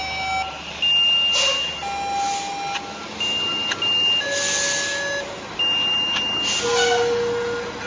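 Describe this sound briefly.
Fire department dispatch alerting tones.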